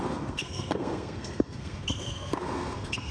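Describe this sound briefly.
Tennis rally on a hard court.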